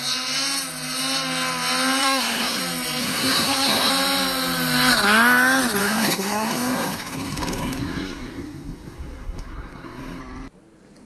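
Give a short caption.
Snowmobile engine revving hard during a steep chute climb, its pitch rising and falling as the throttle is worked.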